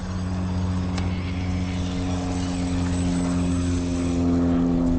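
A steady engine drone that slowly grows a little louder and rises slightly in pitch, with a faint thin high whine above it.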